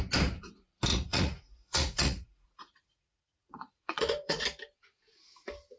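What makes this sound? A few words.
hammering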